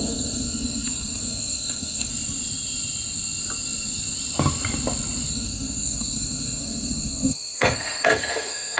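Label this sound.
hand saw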